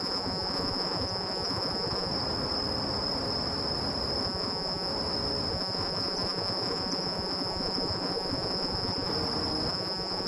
대한민국 서울특별시 서초구 우면동 627-1 - Rural Area, Umyeon-dong, Night
Rural Area, Umyeon-dong, Night, automobile passing by
우면동 주택가, 밤, 오토바이